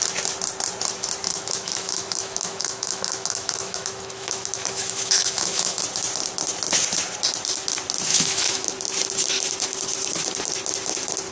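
A puppy playing at close range, making a rapid run of short sharp clicks and scratches, several a second, with a brief lull about four seconds in.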